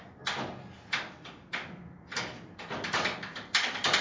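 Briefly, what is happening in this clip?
A stiff metal-framed window and its latch being worked open by hand.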